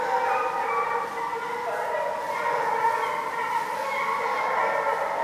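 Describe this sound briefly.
A pack of Penn-Marydel foxhounds in full cry, many hounds baying at once in long, overlapping notes. The rest of the pack is joining the hounds that first opened on the fox's line.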